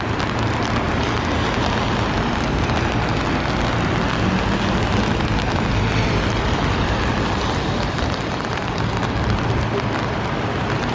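Boat engines running on the river with water rushing in their wake: a steady low hum under an even rushing hiss.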